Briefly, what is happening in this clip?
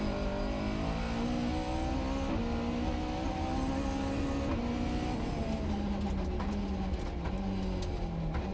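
Opel Kadett 2.0 Rallye's four-cylinder engine heard from inside the cabin at rally pace, revs climbing and falling through gear changes and braking for corners.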